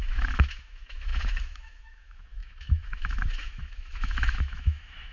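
Downhill mountain bike rattling down concrete stairs: tyres thudding onto the steps and the bike clattering, over a steady wind rumble on the helmet camera's microphone. Several heavy thumps, about half a second in, around three seconds and near five seconds.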